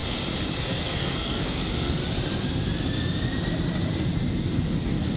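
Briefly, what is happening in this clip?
Boeing 747-400 jet engines spooling up for the takeoff roll, heard inside the cabin.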